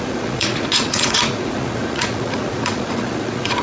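Light, scattered metallic clicks and ticks as a bolt is handled and threaded by hand into the ATV's rear brake caliper and brake stay, with a quick cluster of clicks about a second in, over a steady low hum.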